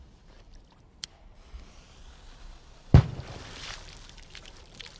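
A firecracker exploding in the water: one loud, sharp bang about three seconds in, followed by about a second of splashing water falling back. A short click comes about a second in.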